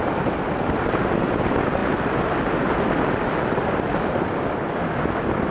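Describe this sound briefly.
Steady rushing wind on an onboard camera's microphone in flight, a loud low roar with no clear engine or propeller tone.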